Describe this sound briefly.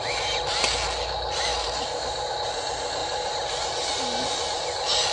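Radio-controlled tracked excavator's electric motors whining steadily as it works, with repeated scraping and clattering of soil as the bucket digs and dumps.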